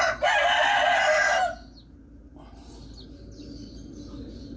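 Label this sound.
rooster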